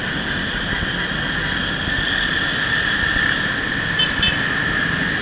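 Muffled road and traffic noise from a motorcycle riding in city traffic, picked up by a small camera microphone: a steady hiss with a faint high hum. Two short high beeps come close together about four seconds in.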